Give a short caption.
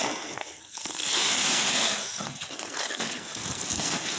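Threshed unmilled rice grain poured from a pail into a woven plastic sack.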